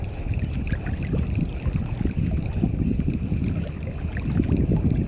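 Wind and water noise on the microphone: a continuous, uneven low rumble that swells and fades in gusts.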